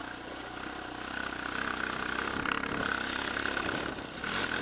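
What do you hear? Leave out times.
Suzuki LT-Z400 quad's single-cylinder four-stroke engine running under throttle over a dirt track, heard from a helmet camera, with a few brief dips in the engine note.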